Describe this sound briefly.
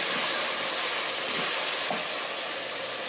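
Ground beef, garlic and onion sizzling steadily in sesame oil in a pot while a wooden spatula stirs and scrapes them, with a few sharp clicks of the spatula against the pot.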